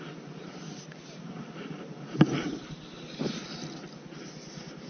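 Handling sounds of fly fishing: fly line being stripped in by hand in short pulls, with a sharp knock about two and a half seconds in and a softer one about a second later.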